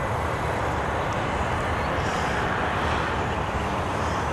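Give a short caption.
Radio-controlled model PCA-2 autogyro in flight: a steady drone from its motor and spinning rotor over a noisy hiss.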